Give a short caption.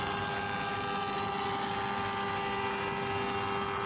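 M623 high-speed four-side moulder running, its cutterheads machining a timber board into a grooved profile: a loud, steady whine made of several tones.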